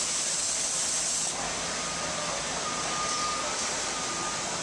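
Automatic spray guns hissing as they spray water-based adhesive onto foam mattress rails; the spray cuts off abruptly about one and a half seconds in, leaving quieter machine noise with a faint steady whine.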